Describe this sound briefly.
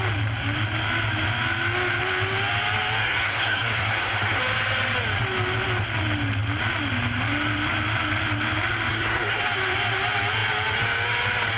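Wingless 600 micro sprint car's 600cc motorcycle engine at racing speed, heard from on board the car. The engine pitch climbs steadily down each straight and drops sharply into each turn, over and over, lap after lap.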